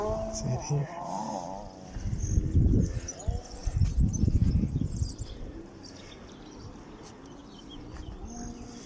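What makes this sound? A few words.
wind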